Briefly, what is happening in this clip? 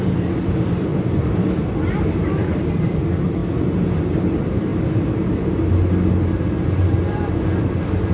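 Steady rumble of Indian Railways passenger coaches rolling past close by on the next track, wheels running on the rails, with a low steady hum underneath.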